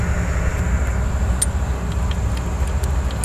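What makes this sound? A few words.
injection pump parts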